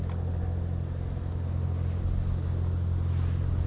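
A steady low mechanical hum, like an engine running, with a few small clicks just after the start and a brief rustle about three seconds in.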